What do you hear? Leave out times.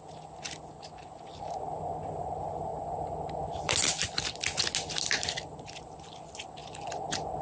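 Slime being squeezed out of a plastic bottle and worked by hand, making a run of small sticky clicks and crackles.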